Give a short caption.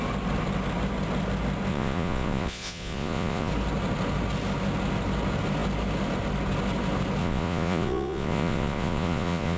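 LIRR MP15AC diesel switcher locomotives rolling slowly past at close range, their EMD diesel engines running with a steady loud drone.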